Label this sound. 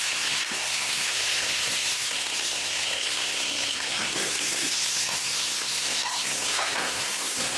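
frying food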